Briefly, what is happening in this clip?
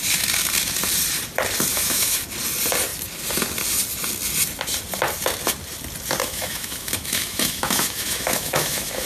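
Hands crushing and crumbling a pressed block of baking soda into powder: a soft gritty crunch with many scattered sharp cracks as chunks snap apart.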